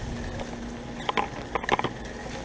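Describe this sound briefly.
2004 Comfort Range two-ton heat pump outdoor unit in defrost, its compressor humming steadily with the fan stopped, over a faint hiss.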